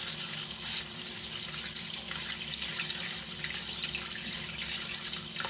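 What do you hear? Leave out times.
Kitchen tap running into an aluminium bowl as adlai (Job's tears) grains are rinsed by hand.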